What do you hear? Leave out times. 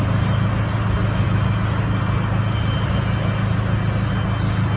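Road traffic on a snow-covered city street: cars passing over a steady low engine hum.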